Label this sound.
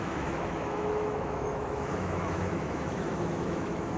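car engine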